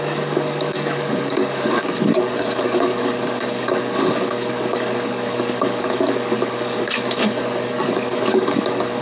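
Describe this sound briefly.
Irregular clicks, taps and rattles of plastic PC case fans and their wire mounting clips being handled and snapped onto a tower CPU cooler's heatsink, over a steady low hum.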